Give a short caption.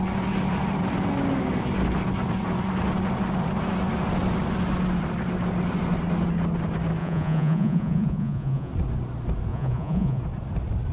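Motorcycle engine running at a steady cruising speed with wind rush.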